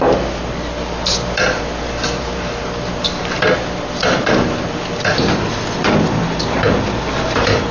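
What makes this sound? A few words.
kitchen clatter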